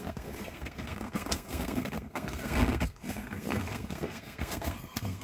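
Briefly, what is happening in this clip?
A car's rear seat cushion being tugged up by hand: scraping of upholstery and plastic.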